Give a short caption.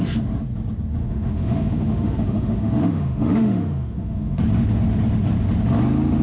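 Drag race car engine running in the cabin, revs rising and falling several times.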